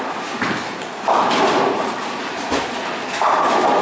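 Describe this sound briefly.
Bowling alley lane noise: bowling balls thudding onto the lanes and rolling, with the knocks and clatter of pins and ball-return machinery, a string of irregular thuds and clicks over a rumbling background.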